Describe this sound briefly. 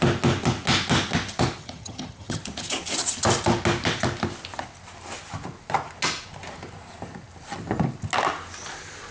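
Rapid scrubbing strokes on the wet car door glass as it is cleaned for window tint film.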